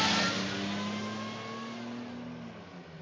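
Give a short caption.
Toyota FJ Cruiser's 4.0-litre V6 at full-throttle acceleration, heard inside the cabin, the revs climbing and dropping at two automatic upshifts over heavy road and wind rumble. After a sudden cut, FJ Cruisers accelerating hard are heard from the roadside.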